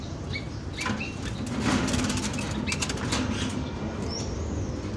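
A dove flapping its wings inside a wire cage while being handled, with a rapid flurry of wingbeats about one and a half seconds in and a few lighter flutters and knocks after.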